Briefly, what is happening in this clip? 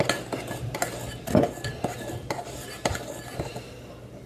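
A spoon stirring brownie batter in a bowl, clicking and scraping against its sides.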